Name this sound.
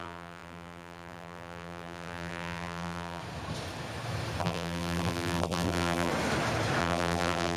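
diesel train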